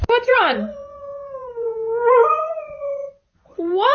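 Siberian husky 'talking': a short rising-and-falling cry, then one long held, wavering call lasting over two seconds.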